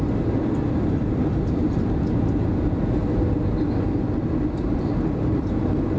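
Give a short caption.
Steady cabin roar of an Airbus A320 on final approach, engines and airflow heard from a window seat over the wing, with a faint steady hum running through it.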